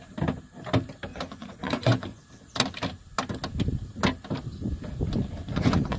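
A metal window regulator and motor assembly clicking, knocking and rattling against the inner door panel as it is wiggled into the door cavity, in a run of irregular clicks and clunks.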